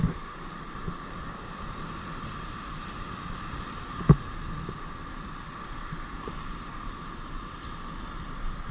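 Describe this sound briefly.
Wind rumbling and hissing on the microphone.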